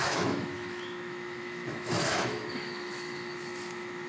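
Expanded-metal steel grate of a roasting box slid along its metal rails: two short scrapes about two seconds apart, over a steady faint hum.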